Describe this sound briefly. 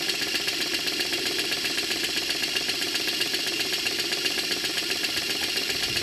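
Stuart 5A single-cylinder vertical model steam engine running on live steam, its exhaust beats chuffing in an even, fast rhythm.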